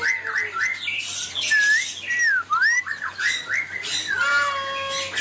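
Caged songbirds calling at once: many short rising and falling whistles and chirps mixed with harsh, noisy chatter.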